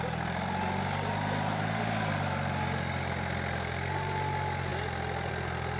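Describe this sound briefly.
Small compact tractor's engine running hard under load as the tractor churns through a deep mud pit.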